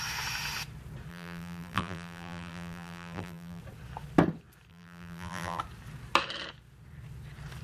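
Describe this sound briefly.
Plastic spray bottles and product containers handled on a barber's counter: a series of sharp knocks and clacks as they are picked up and set down.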